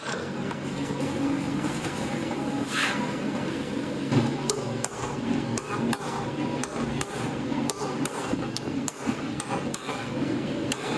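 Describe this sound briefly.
Hammer blows on red-hot steel on an anvil while a raven-skull pendant is forged, many strikes in quick, irregular runs over a steady low hum.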